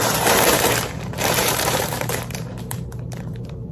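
Clear plastic garment bags holding clothes crinkling as they are handled and picked up, most active in the first two seconds and dying down after.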